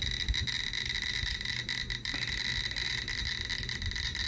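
GQ GMC-320 Plus Geiger counter clicking rapidly and irregularly, several clicks a second, as it counts radiation from the uranium glaze of a Fiestaware radioactive red plate. It reads about 440 to 510 counts per minute, and a steady faint high whine runs underneath.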